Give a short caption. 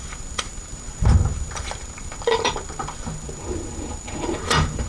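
Items being handled at close range.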